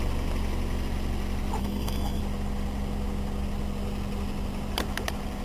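Steady low motor hum, engine-like and unchanging, with a few sharp clicks about four and a half seconds in.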